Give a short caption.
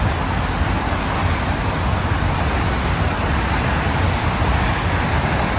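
Steady distant city traffic rumble.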